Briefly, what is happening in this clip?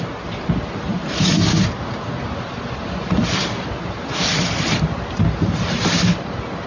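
Gloved hands handling a moss-packed staghorn fern on a plastic grid board: several short bursts of rustling and scraping, with a few sharp knocks.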